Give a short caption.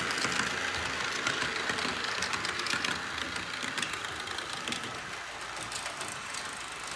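Model electric train, a BLS RBDe 4/4 multiple unit, running along the track, its motor and wheels giving a steady rolling rumble with many small clicks.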